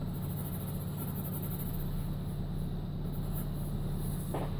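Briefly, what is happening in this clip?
Graphite pencil scratching across a sheet of paper in irregular sketching strokes, some short and some drawn out, over a steady low hum.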